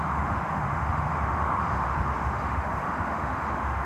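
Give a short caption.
Outdoor ambience.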